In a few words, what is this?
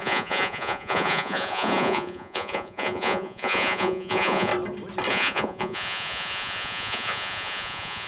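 ratchet and drill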